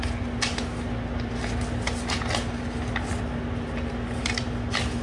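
Sheet of origami paper crinkling and rustling faintly as it is folded in half and creased by hand, in a scatter of soft crackles.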